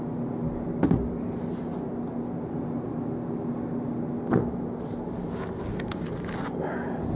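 Books being handled: two sharp knocks about three and a half seconds apart, then light rustling near the end, over a steady low hum.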